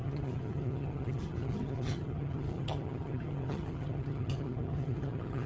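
A few faint clicks and rustles as a fabric pet carrier bag is handled, over a steady low hum.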